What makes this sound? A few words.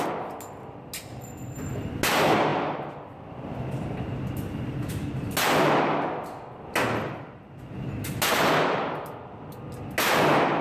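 handgun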